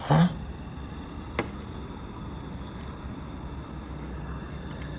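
Night insects such as crickets chirring steadily, with a low rumble on the microphone under them. A short loud sound breaks in about a third of a second in, and a faint click follows about a second later.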